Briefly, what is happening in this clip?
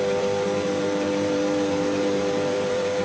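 Stand-up tanning booths running: a steady hum and whir from the cooling fans and UV lamp ballasts.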